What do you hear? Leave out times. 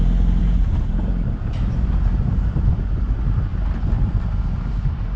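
Open safari vehicle's engine running as it drives along a rough dirt track, a steady low rumble with wind noise on the microphone.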